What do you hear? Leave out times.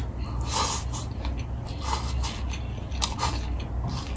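Close-up mouth sounds of eating by hand.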